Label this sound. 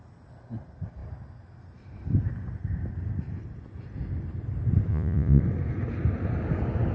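crow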